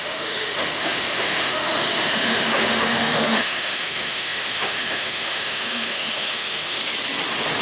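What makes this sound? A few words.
train horn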